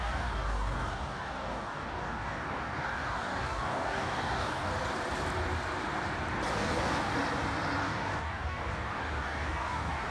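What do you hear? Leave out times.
Steady highway traffic: a constant rush of tyre noise from passing cars and semi trucks.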